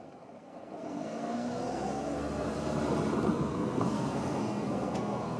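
Cars driving past close by: engine and tyre noise that builds from about half a second in as a minivan approaches and stays up to the end.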